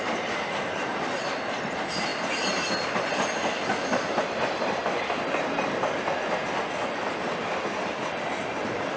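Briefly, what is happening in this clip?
Norfolk Southern Triple Crown RoadRailer train, highway trailers riding on rail bogies, rolling steadily past with a continuous rumble and clatter of wheels on rail.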